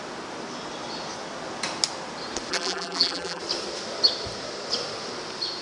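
Panasonic ceiling exhaust fan running with a steady hiss. From about one and a half seconds in, irregular short high-pitched clicks come roughly twice a second, and a louder scraping burst comes near the end.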